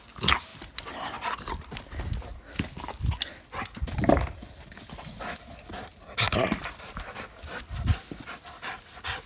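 A dog panting in irregular breaths while mouthing and tugging at a toy, with scattered knocks and rustles.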